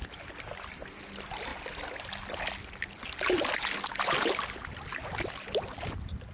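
Shallow river water splashing as a small catfish is unhooked and let go by hand at the water's edge. The splashing is loudest a little past the middle.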